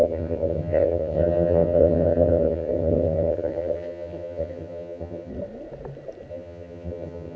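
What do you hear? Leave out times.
Scuba regulator breathing heard underwater.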